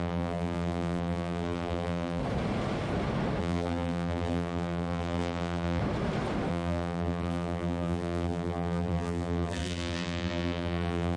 A soundwalk inside the Keleti Railway Station highlighting the extraordinary architectural acoustics of this massive structure. This recordings were originally taken while waiting for the Budapest --> Belgrade night connection. Recorded using Zoom H2n field recorder using the Mid-Side microhone formation.